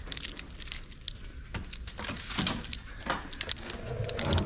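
Small metal parts clinking and jangling as they are handled: an irregular run of light clicks and rattles, busiest near the end.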